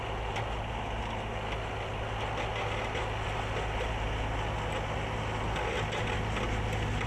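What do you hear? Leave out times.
Sub-compact tractor engine running steadily while the tractor pushes snow with a front blade, getting louder as it comes closer.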